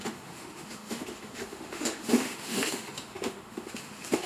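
Rustling and small irregular clicks of packaging and boxed accessories being handled while someone digs through a camera box.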